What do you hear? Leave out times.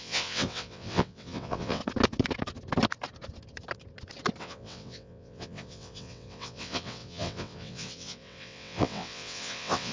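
Clicks, taps and rustles of kitchen handling.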